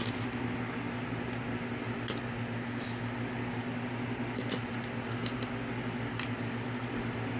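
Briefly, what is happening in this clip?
Small plastic Mega Bloks bricks being handled and set down on a table.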